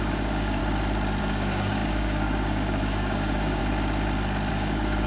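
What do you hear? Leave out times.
TYM T25 compact tractor's diesel engine running steadily at a constant speed while it drives the backhoe hydraulics digging a trench.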